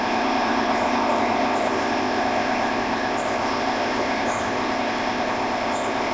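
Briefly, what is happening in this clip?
A steady electrical hum made of several fixed tones that does not change.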